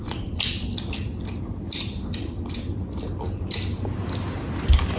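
Small candy wrapper crinkling and children chewing candy: scattered small crisp clicks and crackles at irregular intervals.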